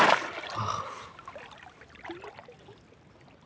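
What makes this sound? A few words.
water splash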